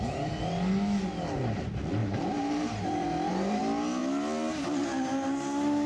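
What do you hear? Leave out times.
Ford Sierra RS500 Cosworth rally car's turbocharged four-cylinder engine driven hard. Its pitch climbs and drops again and again as it revs up and comes off the throttle.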